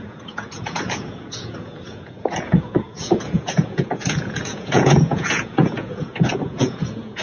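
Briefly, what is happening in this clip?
Scattered light clicks and knocks at an irregular pace.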